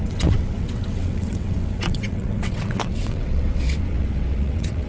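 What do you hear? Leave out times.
Car keys jangling.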